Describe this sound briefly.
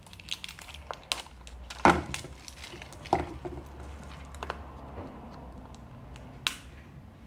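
Toy blind-bag wrappers being torn open and handled, crinkling and crackling irregularly, with a few louder rustles.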